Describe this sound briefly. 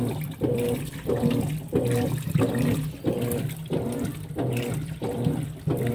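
Consul 16 kg top-load washing machine filling with water in a steady hiss.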